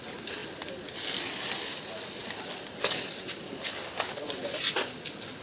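Plastic packing wrap and bubble wrap rustling and crinkling, with several sharp crackles in the second half, as a motorcycle is wrapped for shipping.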